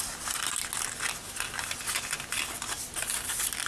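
Paper rose petals crinkling and rustling as fingers bend and pinch them together, in irregular short crackles.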